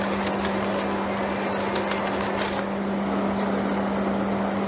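Heavy military vehicle's diesel engine running steadily, heard as a constant hum under an even rushing noise.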